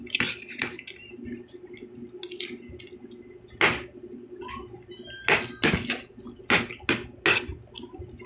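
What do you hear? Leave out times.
A person eating close to the microphone: irregular sharp clicks and smacks of chewing, with a faint steady hum underneath.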